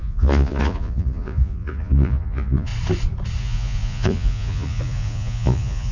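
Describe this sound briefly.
Plastic buckets and lids knocked and handled while liquid paver sealer is poured into a bucket, with many short clicks and knocks and a steady low hum underneath.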